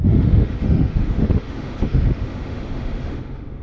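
Cabin A/C blower fan running at a high setting, a steady rush of air from the dash vents that starts just after the beginning and drops away about three and a half seconds in, over a low rumble from the idling diesel engine.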